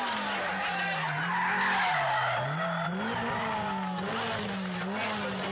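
Rally car engine approaching at racing speed, its pitch rising and falling several times as the driver works the throttle and gears.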